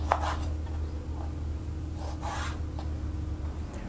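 Chef's knife cutting raw pork leg meat and skin on a wooden cutting board: a few drawn cuts about a second apart, with short sharp clicks of the blade on the board about a third of a second in and again near three seconds.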